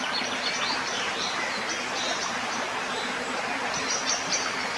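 Countryside ambience: small birds chirping and singing in short repeated notes over a steady background hiss. The birdsong is thickest at the start and again near the end.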